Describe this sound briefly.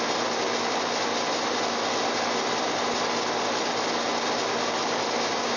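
Steady, unchanging machine-like noise: an even hiss with a faint hum under it, with no breaks or single events.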